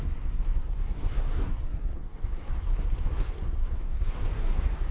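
Bow wave rushing and splashing along the hull of a wooden sailboat driving through choppy water in strong wind. The rush swells twice as the bow meets waves, under heavy wind buffeting on the microphone.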